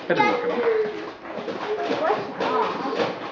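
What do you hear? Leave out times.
Indistinct chatter of several voices talking over one another, children's voices among them.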